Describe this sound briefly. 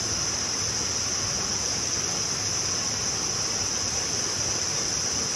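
A steady, unbroken high-pitched chorus of insects, with the rushing of a shallow stream flowing over rocks beneath it.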